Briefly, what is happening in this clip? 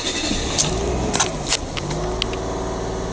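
Suzuki Wagon R's 660 cc three-cylinder engine started with the key, heard from inside the cabin.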